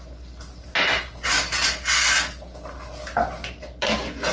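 A wooden spoon stirring thick sauce in an enamelled cast-iron pot: scraping and knocking against the pot, with a sharp knock about a second in and another about four seconds in.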